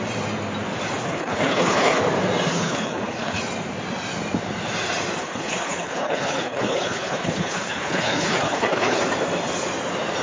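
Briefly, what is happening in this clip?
Intermodal freight train cars rolling past at speed: steel wheels clattering over the rail in a steady repeating rhythm, with some wheel squeal.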